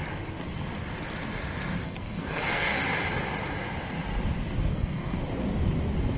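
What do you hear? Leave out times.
Wind buffeting an action camera's microphone during a bicycle ride: a steady low rumble.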